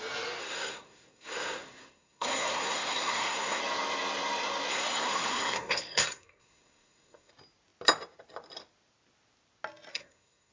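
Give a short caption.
Metalworking machines in turn.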